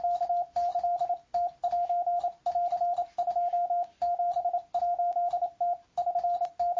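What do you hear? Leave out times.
Japanese wabun Morse code sent by hand on a straight key, heard as a keyed sidetone of about 700 Hz in a fast, irregular run of short and long beeps with a click at each stroke. The sending is a Japanese-language telegram.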